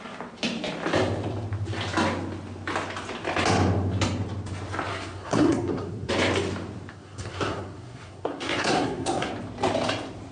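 Footsteps on the rock floor of a mine tunnel, uneven, about one step a second, each with a short echo off the tunnel walls.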